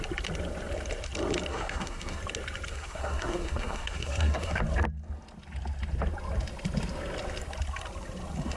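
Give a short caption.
Muffled underwater noise from a submerged camera: water rushing and gurgling past it, a constant low rumble, and scattered knocks and swishes as it is moved through the water. The sound drops out briefly a few times.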